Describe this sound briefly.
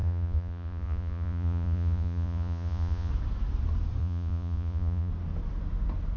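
Low, steady rumble of road traffic, with a few faint footsteps on concrete stairs.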